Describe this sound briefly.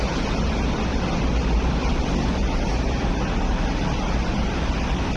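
Steady traffic and city noise with a deep, even rumble; no distinct individual event stands out.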